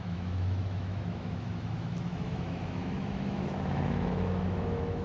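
A motor vehicle's engine running with a low, steady hum that grows a little louder about four seconds in, a higher steady tone joining it near the end.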